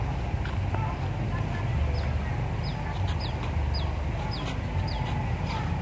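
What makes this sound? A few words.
bird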